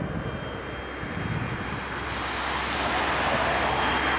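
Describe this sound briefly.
Twin-engine widebody jet airliner on final approach with its landing gear down.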